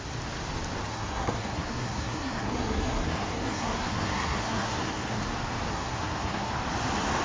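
Street traffic going by, a steady hiss of tyres on the road that swells near the end as a vehicle passes, with wind rumbling on the microphone.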